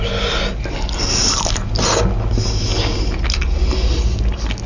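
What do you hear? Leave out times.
Close-miked chewing of rice and chicken curry eaten by hand: wet mouth sounds with frequent sharp clicks and smacks.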